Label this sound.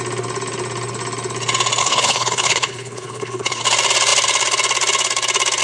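scroll saw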